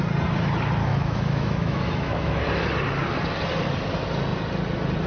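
Motorbike engine running steadily at cruising speed, heard from on the road, with wind rushing over the microphone.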